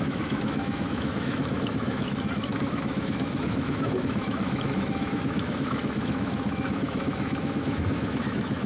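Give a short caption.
Boat's outboard motor running steadily.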